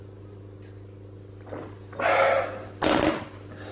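An empty pint glass set down hard on a surface: two sharp knocks close together about two and a half seconds in, after a short gasp of breath at the end of drinking it down.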